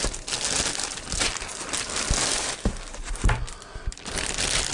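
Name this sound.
plastic bag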